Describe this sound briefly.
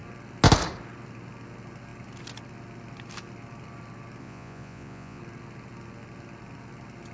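Steady drone of a running motor or engine.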